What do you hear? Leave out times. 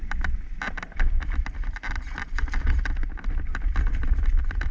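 Mountain bike descending a rough downhill trail at speed: wind buffeting the microphone as a constant low rumble, with the bike rattling and knocking sharply over roots, rocks and bumps.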